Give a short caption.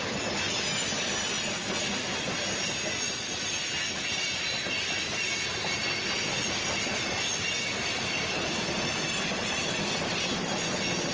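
Freight train of open-top hopper cars rolling past close by: a steady, loud rolling rumble of steel wheels on rail, with high-pitched wheel squeals whining and drifting in pitch over it.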